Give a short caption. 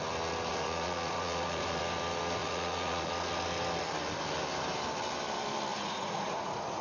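Small moped engine running while riding.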